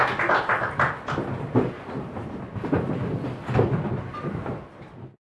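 Audience applause thinning out to scattered claps and growing quieter, then cut off abruptly near the end.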